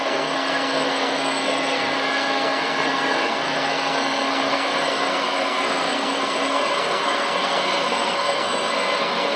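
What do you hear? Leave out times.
Radio-controlled scale construction machines running: a steady whine of their electric motors and hydraulic pumps.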